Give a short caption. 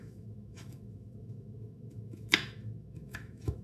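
Kitchen knife chopping walnuts on a wooden cutting board: irregular taps and crunches of the blade through the nuts, with a few sharper knocks on the board. A steady low hum runs underneath.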